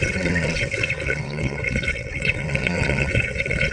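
Water in a bong bubbling steadily as someone takes a long hit from it.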